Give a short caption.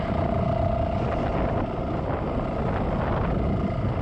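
Yamaha dirt bike engine running while riding a trail, under a steady rumble of road and wind noise. A steady whine keeps cutting in and out.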